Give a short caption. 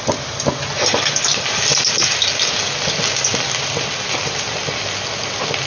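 Medu vadas (urad dal fritters) deep-frying in hot oil in a kadai: a steady sizzle with constant crackling. A few louder knocks and scrapes of a wire skimmer against the pan cut in.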